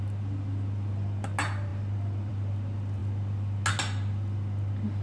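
A metal spoon clinks against a metal mixing bowl: once about one and a half seconds in, then twice in quick succession near four seconds, each with a short ring. A steady low hum runs underneath.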